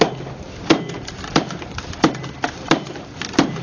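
Axe biting into a log with short, choppy strokes, one sharp chop about every two-thirds of a second, six in all at a steady pace.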